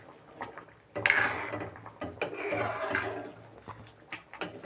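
A metal ladle stirs thin, simmering curry in a metal kadhai, with scraping and clinking of metal on the pan and the gravy sloshing. The strokes are loudest about a second in and again near the end.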